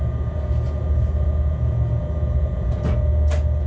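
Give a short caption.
Locomotive moving slowly, heard from inside its cab.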